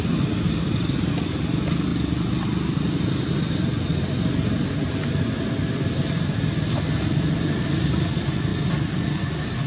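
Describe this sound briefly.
Steady low rumble of motor-vehicle noise, with faint clicks above it.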